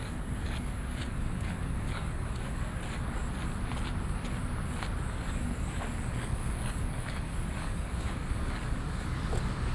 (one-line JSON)
{"title": "大安森林公園, Da'an District, Taipei City - walking in the Park", "date": "2015-07-25 19:40:00", "description": "walking in the Park, Footsteps, Traffic Sound", "latitude": "25.03", "longitude": "121.54", "altitude": "12", "timezone": "Asia/Taipei"}